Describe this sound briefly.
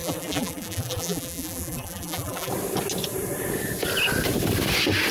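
A golf cart riding over the course, heard as a steady low rumble with faint ticks and rattles.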